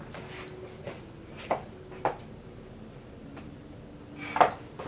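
Camera handling noise with small knocks and clinks as the camera is set down among objects on a cluttered dresser. A louder knock comes near the end.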